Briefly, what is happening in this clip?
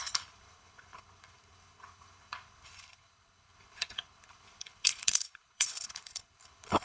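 Small metal and plastic parts of a Triumph Roadster steering-wheel horn push and indicator switch being handled and taken apart.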